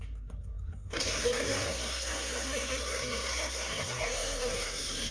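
Small cordless Ryobi cut-off tool running and cutting into a plastic air intake housing, starting about a second in and stopping sharply just before the end, with a steady whine over the grinding noise of the disc in the plastic.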